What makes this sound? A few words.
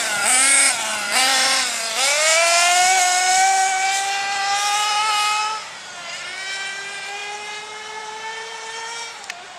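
RC car engine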